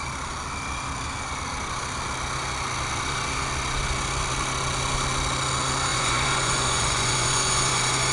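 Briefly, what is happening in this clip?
E-flite Blade CX3 coaxial electric micro RC helicopter in flight: the whine of its motors and rotors, rising and falling in pitch with the throttle.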